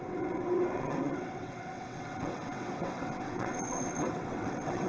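Hankai Tramway Mo 351-type streetcar approaching and passing close by, its wheels clacking over the rail joints and flat crossing with a brief high squeal about three and a half seconds in. The running noise grows louder toward the end as the tram nears.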